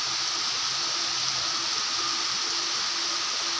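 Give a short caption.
Steady heavy rain falling on a waterlogged lawn and a flooded paved yard, an even hiss of drops hitting standing water.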